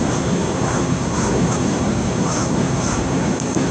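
Pencil scratching on paper in short, light drawing strokes, several in a row. A single sharp click sounds about three and a half seconds in, with a fainter one just after.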